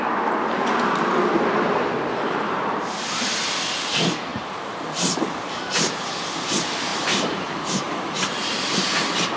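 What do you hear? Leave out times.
Passenger carriages of a steam-hauled train running along the line, wheels clicking rapidly over the rail joints over a steady rumble.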